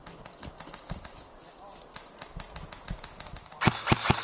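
Footsteps crunching through dry pine straw and leaves, then near the end an airsoft gun fires a rapid string of shots, about seven or eight a second.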